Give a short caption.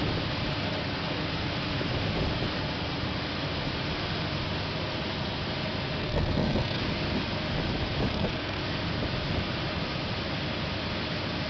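Industrial vacuum hose sucking up steel grit from a steel tray: a loud, steady rushing noise of air and grit being drawn into the hose, with the vacuum machine running behind it.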